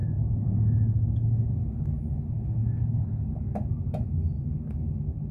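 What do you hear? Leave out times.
Steady low rumble of distant road and airport traffic.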